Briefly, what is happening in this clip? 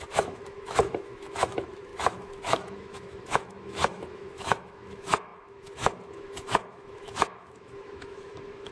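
Cleaver chopping cucumber on a wooden cutting board.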